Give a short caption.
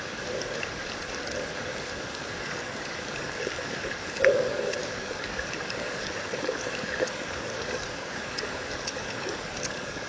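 Underwater ambient noise recorded by the camera below the surface: a steady hiss with scattered faint ticks and crackles.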